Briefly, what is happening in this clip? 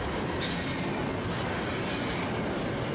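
Union Pacific double-stack intermodal freight cars rolling past close by: a steady, loud rumble of steel wheels on rail.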